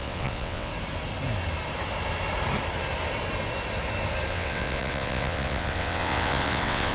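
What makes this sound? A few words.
car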